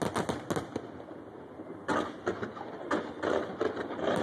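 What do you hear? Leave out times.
Aerial fireworks finale barrage.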